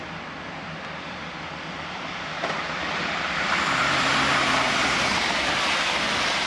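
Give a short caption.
Passenger trains running on a main line through a station, in several short clips with abrupt cuts between them. Each pass is a swelling rush of wheels on rails and train noise that builds as the train approaches and fades as it goes by.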